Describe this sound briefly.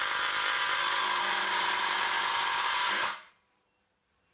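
DeWalt DCF787 cordless impact driver driving a long screw into bengkirai hardwood: two short bursts to start the screw.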